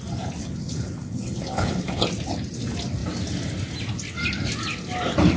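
Water running steadily from a tap, with a few faint small clicks.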